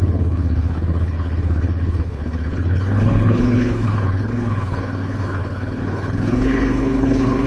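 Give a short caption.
Yamaha Ténéré 700's parallel-twin engine running under way, its pitch rising and falling as the throttle opens and closes.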